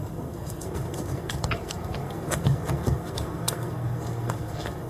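Fork tines clicking and scraping lightly on a glass baking dish and over raw dough as beaten egg yolk is spread across it, with fingers smoothing it. The ticks come faint and irregular, several a second.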